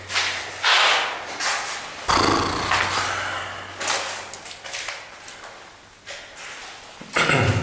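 Several soft, breathy rushes of noise close to the microphone, a few in the first half and fainter later, over a faint steady low hum.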